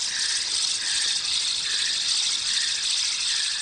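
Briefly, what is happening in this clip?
Spinning reel being cranked steadily to reel in a hooked fish.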